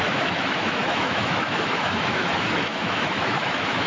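Rocky river rushing over boulders: a steady, even rush of water.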